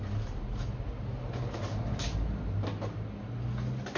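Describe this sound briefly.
Small cardboard boxes being handled and set down on a metal shop counter: scattered light knocks and taps.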